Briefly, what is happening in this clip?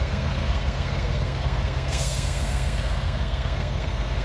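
Heavy-haulage truck's diesel engine running steadily with a low hum.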